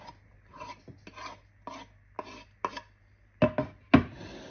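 Chopped vegetables being scraped off a wooden cutting board into a glass bowl: a series of short rasping scrapes about twice a second, then two louder knocks near the end.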